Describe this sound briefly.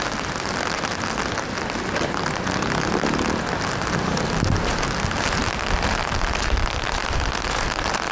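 Steady rain falling on wet paving: a dense hiss of small drop ticks.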